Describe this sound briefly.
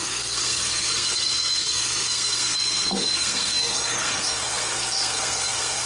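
Hose-fed soldering torch flame burning with a steady hiss and a faint high whistle while heating a copper pipe joint.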